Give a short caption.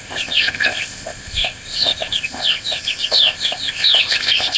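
Chickens calling.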